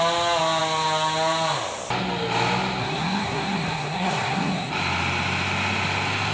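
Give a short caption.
Chainsaw cutting a felled log.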